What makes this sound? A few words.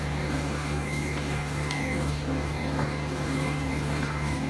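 machine hum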